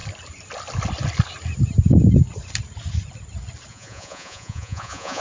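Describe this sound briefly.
Splashing in shallow lake water as a hooked rohu is drawn to the shore.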